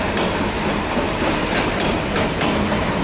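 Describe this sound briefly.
Freight train wagons rolling past at close range: a steady rumble with the clickety-clack of wheels over rail joints.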